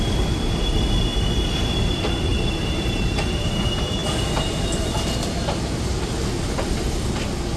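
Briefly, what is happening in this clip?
An elevated subway train of R188 cars pulling out of the station: a steady low rumble of wheels and motors.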